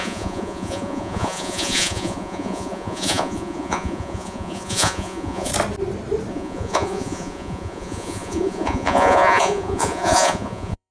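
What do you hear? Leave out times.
Kitchen knife chopping cabbage on a plastic cutting board: sharp knocks of the blade striking the board.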